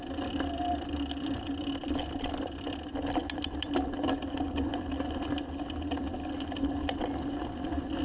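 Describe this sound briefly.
Riding noise from a bicycle on a gravel and dirt road, picked up by a camera mounted on the handlebars: a steady hum and low wind rumble on the microphone, with scattered rattles and ticks.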